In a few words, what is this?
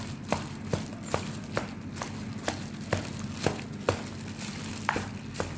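chopsticks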